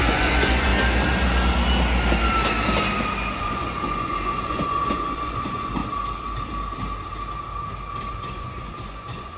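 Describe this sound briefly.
Diesel train passing, its low rumble fading gradually as it moves away, with a steady high whine that wavers slightly in pitch.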